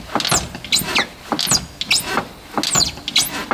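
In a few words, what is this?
bus brake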